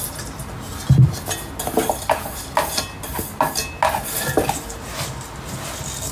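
A small stainless steel bowl knocks and clinks against a stainless steel mixing bowl about ten times over three seconds as ground almonds are shaken out of it. After that, hands mixing the almonds in the bowl make a faint rustle.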